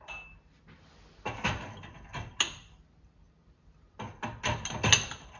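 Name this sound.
dishwasher rack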